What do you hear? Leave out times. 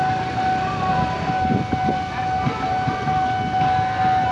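Level-crossing alarm sounding one unbroken steady tone, the sign that it is malfunctioning ('error'). Under it, the low rumble of an approaching ex-JR 203 series electric commuter train.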